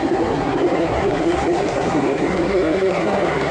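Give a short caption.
Keihan electric train pulling out of an underground platform: its traction motors whine in several tones that climb steadily in pitch as it accelerates, over rolling wheel and rail noise that grows louder.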